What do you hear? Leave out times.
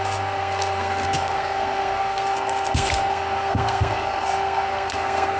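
A few sharp clicks and snaps of a hand tool working wires on a battery sensing harness.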